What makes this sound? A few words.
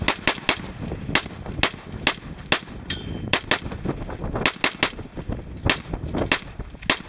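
rifle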